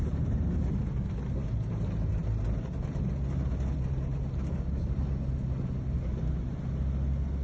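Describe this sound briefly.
Steady low rumble of a car, heard from inside the cabin as it drives along a flooded street.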